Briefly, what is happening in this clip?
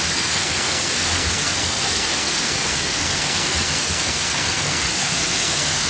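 Waterfall pouring over rockwork: a loud, steady rushing hiss.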